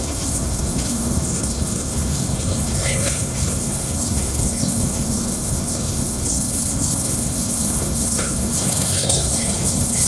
Soundscapes > Nature
Fourroniere - gomphocerus sibiricus
Various stridulations of gomphocerus sibiricus grasshoppers, in the Parc des Écrins mountains, french Alps. Bells of a flock of sheep in the background. Stridulations variées de sauterelles gomphocerus sibiricus , Parc des Écrins, dans les Alpes. Les cloches d'un troupeau de brebis proches. Sennheiser MKH30&MKH50, Decoded MS stereo. July 2025